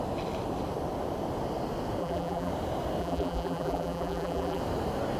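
Waterfall's white water rushing down a sloping rock ledge: a loud, steady rush without a break.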